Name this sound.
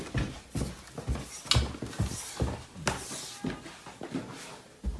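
footsteps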